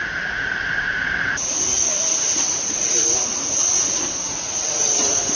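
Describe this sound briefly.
Traffic and wind noise heard from a camera riding on a bicycle in city traffic.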